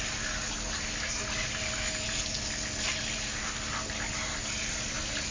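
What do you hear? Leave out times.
Water running steadily from a garden hose, splashing over a wet puppy and onto a concrete floor, with a faint steady whistle.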